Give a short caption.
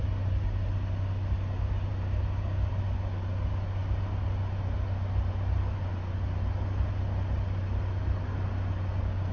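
2013 Subaru Legacy 2.5i's flat-four boxer engine idling steadily.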